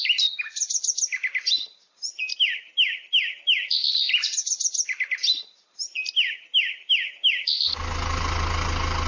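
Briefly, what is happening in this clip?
Bird chirping in quick repeated runs of falling notes.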